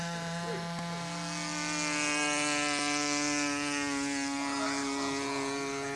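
Radio-controlled model airplane engine running in flight with a steady buzzing drone, its pitch dropping about one and a half seconds in. Faint voices murmur underneath.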